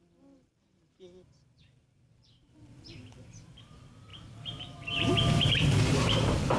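Birds chirping with many short, high calls over outdoor background noise. The background swells sharply about five seconds in.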